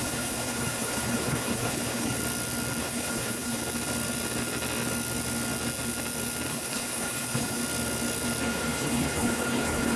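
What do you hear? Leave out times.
AC TIG welding arc on aluminum during a weld pass: a steady buzzing hiss with a constant whine running under it.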